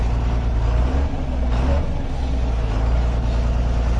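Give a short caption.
Laden truck's diesel engine running under load on a rough dirt road, with frequent knocks and rattles from the truck jolting over the bumps.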